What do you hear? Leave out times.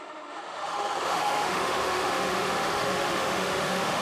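Makita DJR187 18 V brushless cordless reciprocating saw cutting a 5×10 cm hardwood roof beam, which the owner takes for garapeira.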